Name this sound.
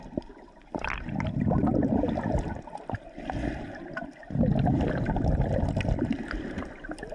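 water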